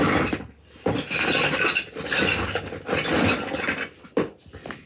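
Small hard objects clinking and rattling in four bursts of about a second each, followed by two sharp clicks near the end.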